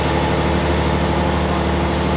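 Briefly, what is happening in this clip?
Leyland National 2 bus's diesel engine heard from inside the saloon while the bus is under way.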